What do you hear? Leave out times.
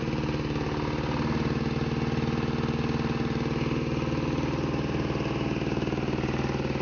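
Dongfeng S1135M single-cylinder diesel engine running steadily with a rapid, even chug. Its speed shifts a few times, and a few sharp knocks stand out, while it is being checked for a strange noise.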